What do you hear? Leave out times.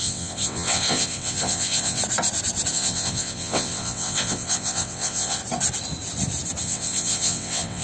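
A small bristle brush scrubbing the wet painted metal of a car's fuel filler recess: a steady run of short, rough rasping strokes.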